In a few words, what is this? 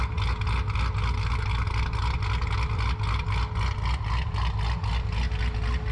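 car engine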